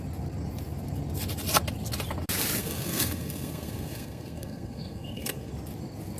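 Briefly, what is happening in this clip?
Kitchen knife slicing an onion on a wooden cutting board, with a few sharp knocks and birds chirping in the background. After a cut, a steady hiss sets in from a gas camp stove under an aluminium cooking pot.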